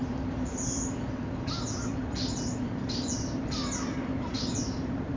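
European starling singing from a wire: about seven short, high whistled notes, the later ones sliding down in pitch, over a steady low hum.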